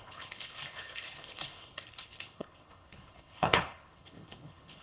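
Plastic wrapper of a dog chew bone being handled and pulled open: a run of small crinkles and clicks, with one louder sharp knock about three and a half seconds in.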